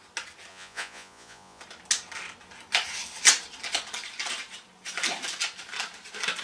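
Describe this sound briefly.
Cardboard headphone box being handled and opened, with its insert slid out: irregular light clicks, taps and rustles.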